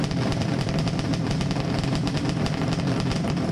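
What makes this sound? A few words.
motorcycle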